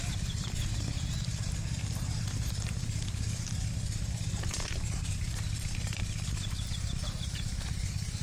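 Railway ballast stones clicking sharply against each other as they are handled and picked up, one loud click about four and a half seconds in and a lighter one near the end, over a steady low rumble.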